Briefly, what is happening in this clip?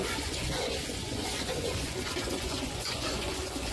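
Food cooking over a wood fire: a steady sizzling hiss, with a few sharp clicks and knocks.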